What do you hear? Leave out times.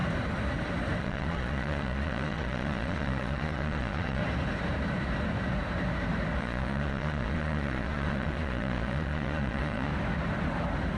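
Interior running noise of an N700-series Shinkansen train: a steady, dense low rush with a faint thin high tone over it.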